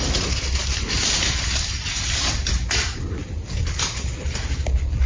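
Rustling and crinkling handling noise with scattered light clicks, the sharpest about three seconds in, over a steady low hum.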